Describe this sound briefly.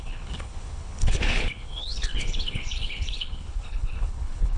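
Small birds chirping in short rising and falling calls, with a few sharp taps on the metal tray feeder.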